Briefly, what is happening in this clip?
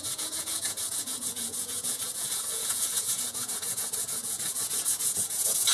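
Small aluminium plate rubbed by hand on wet abrasive paper: a hissing scrape of wet sanding in rapid back-and-forth strokes.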